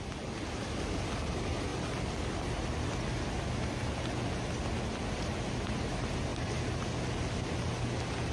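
Steady rush of floodwater in a storm-swollen creek running fast and high, an even, unbroken noise.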